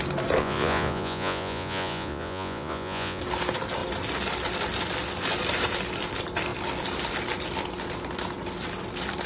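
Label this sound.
plastic bag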